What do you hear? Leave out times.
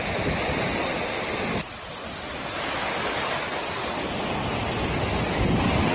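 Rough sea surf breaking and washing over rocks and against a concrete pier, with wind buffeting the microphone.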